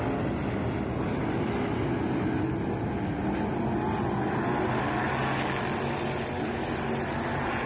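Several street stock race car engines running hard together at racing speed, a loud, steady blend of overlapping engine notes that drift slightly in pitch.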